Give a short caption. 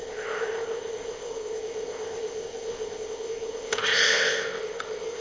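A steady single-pitched tone held without a break, with a few faint short rustle-like noises over it.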